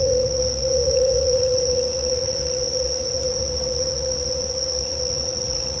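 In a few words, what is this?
singing bowl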